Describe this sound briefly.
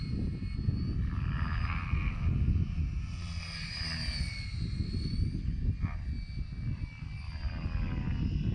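Electric Gaui X5 radio-controlled helicopter in flight: a high motor and rotor whine that rises and falls in pitch as it manoeuvres, over a low rushing noise.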